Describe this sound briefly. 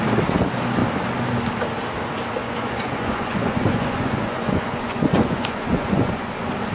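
Ford Raptor pickup driving off-road: a low engine hum under wind noise on the microphone, with a few light knocks.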